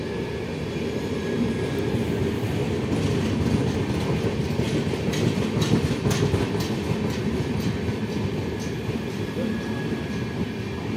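Indian Railways sleeper coaches running past a station platform: a steady heavy rumble, with wheels clacking sharply over rail joints, most densely in the middle.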